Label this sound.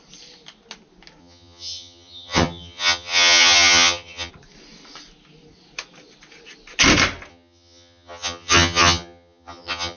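drill-driver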